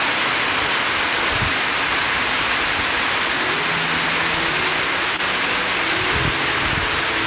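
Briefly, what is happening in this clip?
A steady, even rushing hiss with no breaks, like heavy rain or running water.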